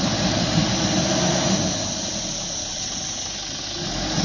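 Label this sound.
SUV engine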